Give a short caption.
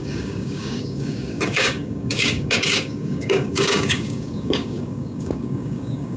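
Irregular metallic clinks and knocks, about a dozen of them, from metal tools and parts being handled against a motorcycle engine.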